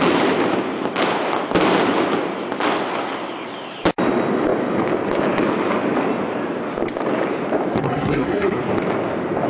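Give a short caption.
A dense barrage of fireworks: a steady crackle with many bangs one after another.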